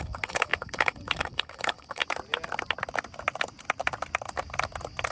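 Rapid, irregular sharp taps, several a second, like many people's footsteps or hands.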